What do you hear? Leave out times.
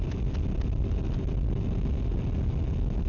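An RC airplane's electric motor and propeller droning steadily under wind rush.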